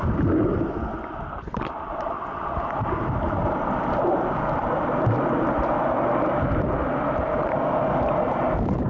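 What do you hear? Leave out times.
Muffled rumbling and gurgling of water heard by a camera held underwater, with a faint steady drone running underneath.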